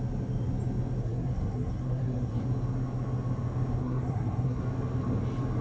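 A steady low rumbling drone from a horror film's soundtrack, even throughout with no sharp sounds.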